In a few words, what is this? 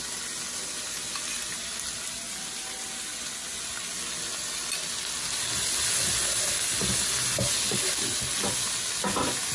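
frying food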